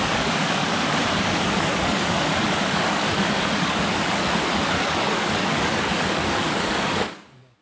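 Stream cascading over rocks in small waterfalls: a steady rush of water that fades out quickly about seven seconds in.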